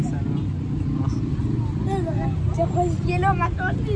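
Steady low rumble of city street traffic, with children's high voices chattering over it, mostly in the second half.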